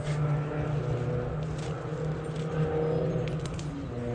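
Bitter melon vine leaves rustling, with a few light clicks, as a fruit is pulled from the vine by hand, over a steady low mechanical hum.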